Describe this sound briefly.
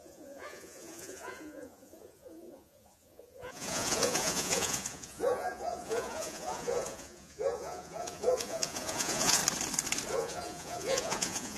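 Domestic pigeons cooing, many short repeated calls overlapping.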